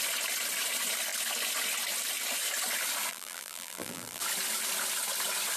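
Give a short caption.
Water running steadily.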